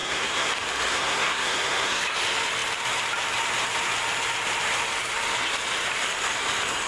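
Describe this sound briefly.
Wood lathe turning a wooden rolling pin while a hand chisel cuts into the spinning wood, making a steady, dense rapid chatter of tool on wood.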